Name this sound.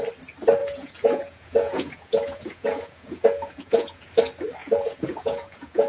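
water drips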